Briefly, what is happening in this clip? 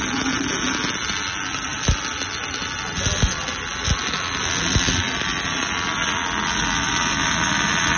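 MIG (gas-shielded wire-feed) welding arc buzzing steadily as an automatic welder's rotating torch runs a circular seam around a nozzle on a steel plate.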